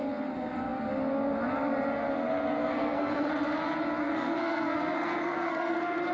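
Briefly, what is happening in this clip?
Several dwarf-car race engines running together on a dirt oval. Their notes overlap in a steady drone whose pitch wavers up and down slowly.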